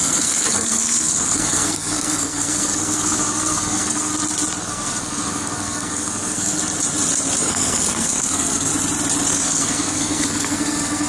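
Swaraj Code mini tractor engine running steadily while it drives a rear-mounted chain slasher through tall weeds, with a steady high hiss above the engine note.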